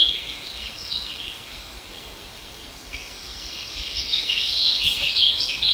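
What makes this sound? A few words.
bird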